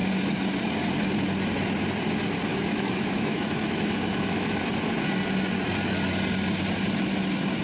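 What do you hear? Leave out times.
Kubota combine harvester's diesel engine running steadily as the machine drives through the rice field: an even, constant engine drone that neither rises nor falls.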